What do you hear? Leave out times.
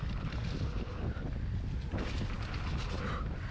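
Wind rushing over the handlebar camera's microphone with the rumble of mountain bike tyres on a fast gravel and dirt trail descent.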